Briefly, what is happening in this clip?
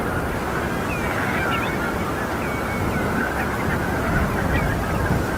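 A flock of coastal waterbirds calling constantly and faintly, many short overlapping calls, over a low steady noise.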